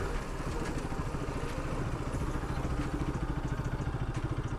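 Bajaj Pulsar RS 200's single-cylinder engine running steadily as the motorcycle is ridden at low speed.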